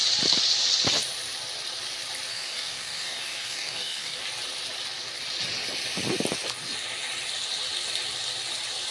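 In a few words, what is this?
frying onions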